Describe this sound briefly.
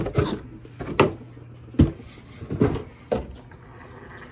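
Unboxing handling noises: cardboard box and plastic packaging knocking, crackling and scraping as the RC car is taken out.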